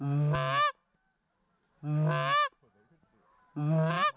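Three single goose honks, each a low note breaking up to a higher one, about every two seconds. They come loud and clean, one at a time, as from a hunter's goose call.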